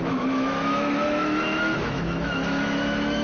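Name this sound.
race car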